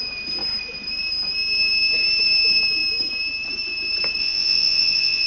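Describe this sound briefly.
Stovetop whistling kettle at the boil, giving one high, steady whistle.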